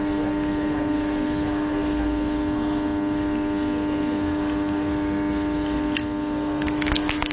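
A steady buzzing hum runs throughout. About six seconds in there is one sharp metallic click, then a quick run of clicks near the end: a Zippo lighter's lid being flipped open and snapped shut during tricks.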